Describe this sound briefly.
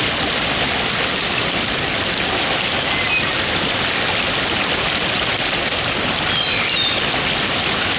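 Steady rushing of a flowing river, with a few faint, brief high chirps now and then.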